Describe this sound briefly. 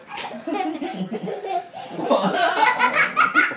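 Laughter from a small child and an adult, coming in several bouts with short lulls between them.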